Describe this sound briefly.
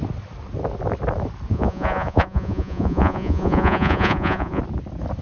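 Wind buffeting the microphone in uneven gusts, over pool water splashing and churning as swimmers move about.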